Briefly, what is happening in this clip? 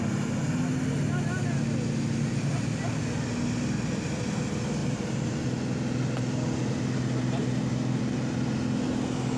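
Motor vehicle engine running under load as the vehicle drives through floodwater on the road.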